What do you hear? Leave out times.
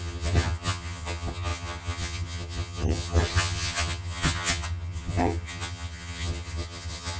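Clear plastic sleeve around a rolled diamond painting canvas crinkling in irregular bursts as it is handled and unrolled.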